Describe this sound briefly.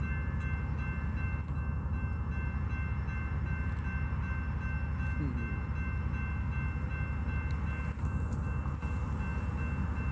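Coaster commuter train's diesel locomotive running steadily.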